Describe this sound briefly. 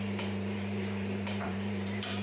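A steady low hum.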